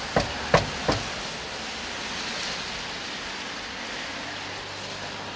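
Four knocks on a door in quick succession, about a second and a half in all, over a steady hiss.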